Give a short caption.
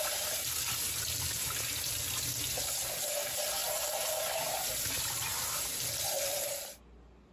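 A metal spoon scraping and clicking against the inside of a plastic yogurt tub, a quick series of sharp clicks.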